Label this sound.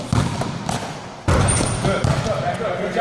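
basketball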